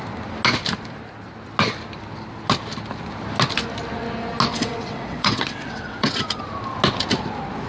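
Benchmade Bushcrafter's S30V stainless steel blade chopping into wood, about nine sharp chops at roughly one a second. A distant siren wails faintly in the background in the second half.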